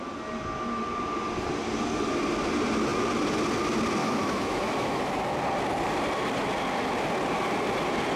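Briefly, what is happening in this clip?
Meitetsu 2200 series electric limited express running through a station at high speed on rain-soaked track.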